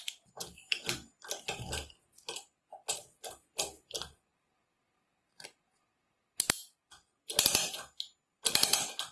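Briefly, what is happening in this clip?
Ratchet screwdriver's pawl mechanism clicking in quick runs as the wooden handle is turned back and forth.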